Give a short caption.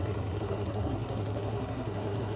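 Janome M7 sewing machine stitching a seam through quilting cotton patches.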